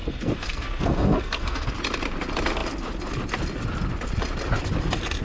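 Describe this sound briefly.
Bicycle rattling and clattering as it is ridden over a rough track, with many small knocks over a continuous rumble of wind on the microphone.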